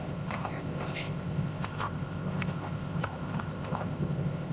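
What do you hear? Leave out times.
Horse hoofbeats on a sand arena, heard as scattered, irregular sharp clicks over a steady low hum.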